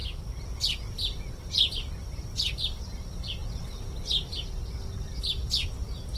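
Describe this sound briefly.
House sparrows chirping.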